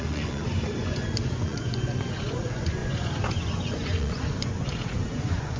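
Indistinct voices of people talking in the background over a steady low rumble, with a few sharp clicks scattered through.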